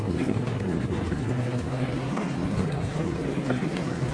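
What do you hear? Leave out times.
Wind buffeting the microphone in a steady, heavy rush.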